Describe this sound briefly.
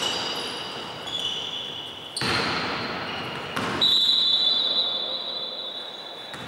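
Basketball game noise in an echoing gym: sneakers squeaking and a ball bouncing on the wooden court.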